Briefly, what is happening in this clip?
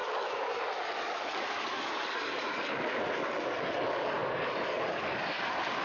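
F-16 Fighting Falcon jet engine roaring loudly through a low flyby, with a sweeping, phasing swirl to the sound as the jet passes.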